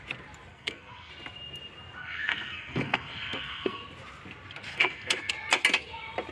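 Scattered sharp knocks and clicks of plastic and metal, with a scraping rustle from about one and a half to three and a half seconds in and a quick run of knocks between five and six seconds. They come from the plastic bumper cover and hand tools being handled at the front of a car during bumper removal.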